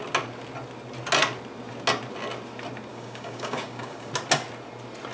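Hands working inside an open desktop computer case, pushing internal cables aside: a few scattered light clicks and taps of plastic and sheet metal with soft rustling in between.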